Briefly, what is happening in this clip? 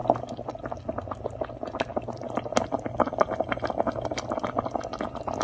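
Pot of fish stew with leafy greens boiling hard: steady bubbling with many small pops.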